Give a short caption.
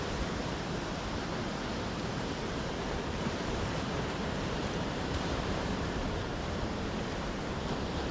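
Ocean surf.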